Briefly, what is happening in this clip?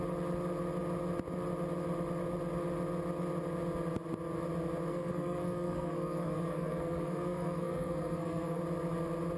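Multirotor drone's electric motors and propellers humming steadily in a hover, a constant multi-tone whine with no change in speed.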